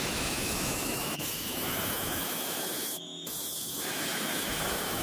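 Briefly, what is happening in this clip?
Small electric air blower spinning up to a steady high whine under a loud rush of air.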